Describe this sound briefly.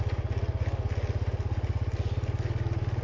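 Honda scooter's small single-cylinder engine running steadily under way, with the tyres rolling over a rough dirt track.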